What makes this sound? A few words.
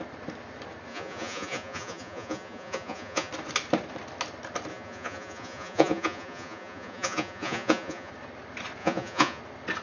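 electric screwdriver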